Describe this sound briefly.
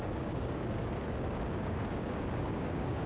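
Biplane in flight, heard from its tail: the engine and propeller running steadily under a loud, even rush of wind.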